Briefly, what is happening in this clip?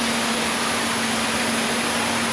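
Ride-boat ambience: an even, unbroken rushing noise like flowing water, over a constant low hum from the boat.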